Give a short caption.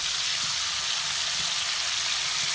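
Pieces of lizardfish marinated with shallot, pepper and chili frying in hot oil in a wok: a steady, even sizzle.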